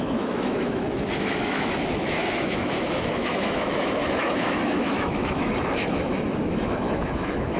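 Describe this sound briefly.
BAE Hawk T1 jet trainers' Adour turbofan engines.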